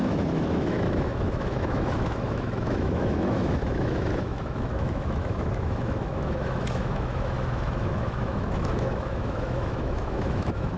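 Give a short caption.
Enduro dirt bike engine under way, its pitch rising and falling again and again as the throttle is worked over a constant low rumble.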